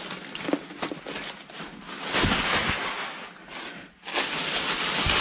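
Rustling and crinkling from handling the toys and their packaging, with scattered small clicks, louder about two seconds in and again from about four seconds in.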